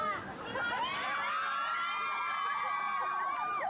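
Riders screaming together on a spinning amusement-park tower ride. A chorus of many high voices is held from about a second in until just before the end.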